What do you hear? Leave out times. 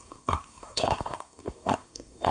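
Close-miked eating of a crisp white snack.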